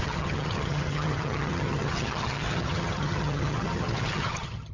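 Wind buffeting the microphone over small waves lapping and splashing against a rocky shoreline; the sound fades out and stops near the end.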